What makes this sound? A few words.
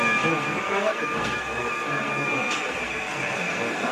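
machine whine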